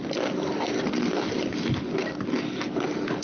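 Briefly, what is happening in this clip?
Close-up crunching and chewing of crisp panipuri (golgappa) shells and papdi chaat by two eaters, with many sharp, irregular crunches.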